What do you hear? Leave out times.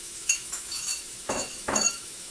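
Sliced onions sizzling in butter in a steel stockpot, with a wooden spoon clicking and scraping against the pot as they are stirred.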